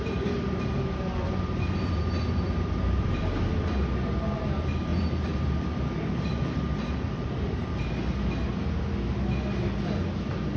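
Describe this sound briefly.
Deck machinery on a salmon tender whines with shifting pitch as a crane handles a brailer bag.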